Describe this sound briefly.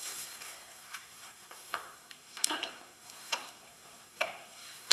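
Irregular metallic clicks, clinks and knocks as a motorcycle front brake caliper is handled, slid over the brake disc and worked on with a small tool.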